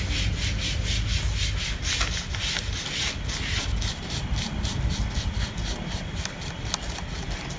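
Paintbrush brushing white acrylic paint onto a wooden board: faint, quick scratchy strokes, about four a second at first, then more irregular.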